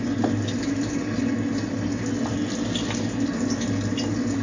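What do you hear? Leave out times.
Hand squishing and mixing wet mashed aubergine bharta with gram flour in a steel bowl.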